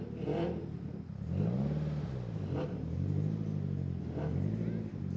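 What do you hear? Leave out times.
A car engine running at low, steady revs.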